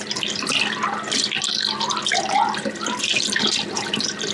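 Cold tap water running into a stainless steel sink and splashing unevenly as a squid tube is rinsed out by hand under the stream.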